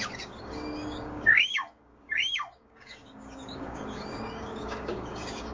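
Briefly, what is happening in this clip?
Caged bird calling: a few loud squawks that drop in pitch, with many short, quick chirps between them.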